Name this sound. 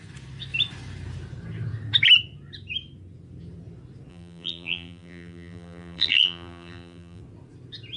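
bulbul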